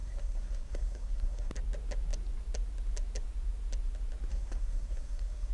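A quick, uneven run of light clicks, several a second, over a low steady hum.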